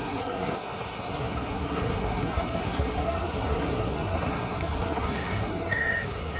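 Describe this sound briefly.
Komatsu D51PXi crawler dozer's diesel engine running under load with track noise.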